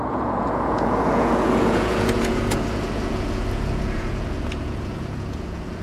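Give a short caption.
A van's engine as it drives up and pulls to a stop.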